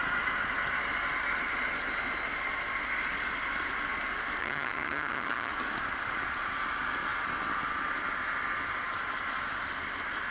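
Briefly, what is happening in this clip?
Model train running steadily along the layout track, heard from a camera riding on it: a continuous, even motor and wheel noise with a steady whine in it.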